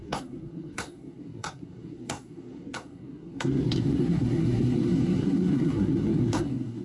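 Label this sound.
hammer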